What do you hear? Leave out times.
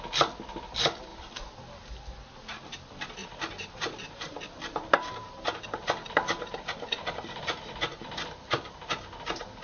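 A cleaver chopping fresh parsley on a wooden cutting board.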